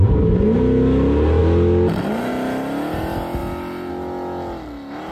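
Chevelle's engine revving hard in a burnout, its pitch climbing steeply at first, then held high with a brief dip near the end. It is heard first from inside the car, then, after a sudden change about one and a half seconds in, from outside, with the rear tyres spinning.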